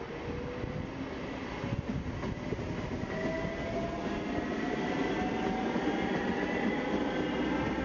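NSB Class 69 electric multiple unit accelerating away from the station. Its electric traction drive gives a whine that rises steadily in pitch over the rumble of wheels on the rails.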